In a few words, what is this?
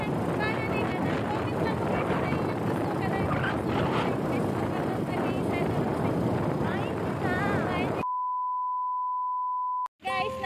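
wind noise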